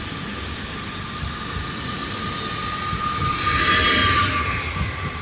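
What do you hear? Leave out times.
Newag Impuls electric multiple unit pulling out of the station, its traction equipment whining steadily while a lower tone rises as it gathers speed.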